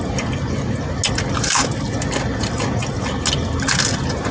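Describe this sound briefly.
A person eating tacos quickly.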